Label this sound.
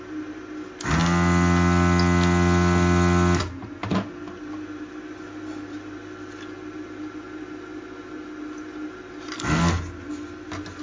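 vacuum pump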